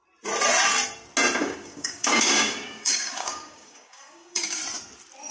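Metal clattering and scraping in a kadhai: a metal plate lid and a metal spatula clank against the pan, beginning about half a second in with several sharp loud clanks, then the spatula scrapes through thick, nearly cooked sarson ka saag more quietly.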